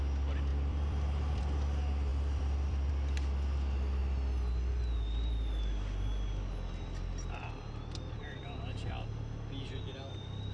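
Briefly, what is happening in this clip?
Mazda Miata's four-cylinder engine heard from inside the open cockpit during an autocross run.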